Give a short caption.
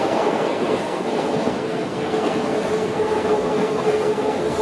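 Electric commuter trains passing over and under a steel truss railway bridge: a steady rumble with wheels clattering over rail joints.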